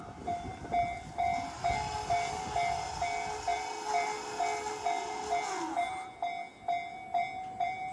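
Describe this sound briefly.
Japanese level-crossing warning bell ringing in a steady, regular pulse as the gates stay down for an approaching train.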